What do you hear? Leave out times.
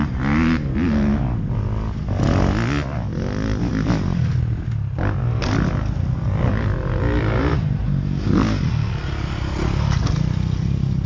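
Dirt bike engine revving up and dropping back again and again as the rider accelerates, shifts and brakes around the track, with wind rushing over the microphone.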